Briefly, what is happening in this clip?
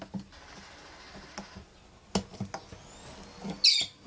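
Irregular clicks, taps and short scrapes of fret wire and a fret-press caul being handled and clamped on a Martin D-28's fingerboard during a refret.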